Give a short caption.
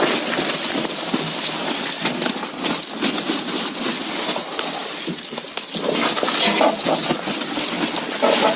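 Rustling and crinkling of house wrap and insulation being handled and pushed into place under a floor, with scattered small scuffs and knocks and a few louder rustles.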